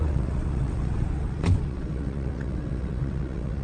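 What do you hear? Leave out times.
Hyundai Terracan's common-rail diesel engine idling steadily, heard from inside the cabin.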